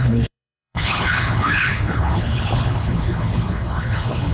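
Outdoor ambience of insects droning steadily on a high pitch, with a few short chirping calls about a second in. The sound cuts out for a moment about half a second in.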